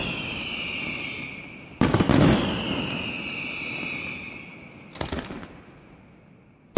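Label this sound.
fireworks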